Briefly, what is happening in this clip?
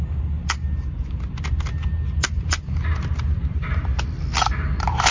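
Academy LH9 airsoft BB pistol being handled and fired.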